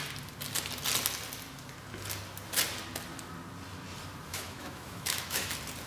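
Small plastic bag crinkling and rustling in the hands as it is handled and opened, in irregular short bursts with quieter handling in between.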